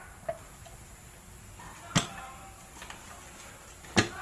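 A few isolated sharp metal knocks and taps as steel bars clamped in a bench vise are handled: a faint tap about half a second in, a louder knock about two seconds in, and another knock with a short ring near the end. Otherwise quiet.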